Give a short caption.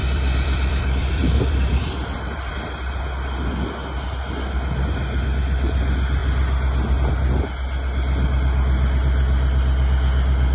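Norfolk Southern EMD SD70ACe diesel-electric locomotive running past slowly, its engine giving a steady low drone with a hum of higher tones over it, which dips briefly a few times.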